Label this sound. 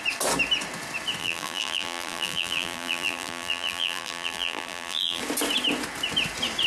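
chick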